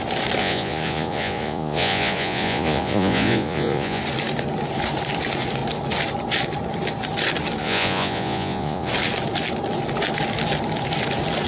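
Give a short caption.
Butcher paper crinkling and rustling as it is folded and pressed around a brisket, in irregular crackles over a steady low hum.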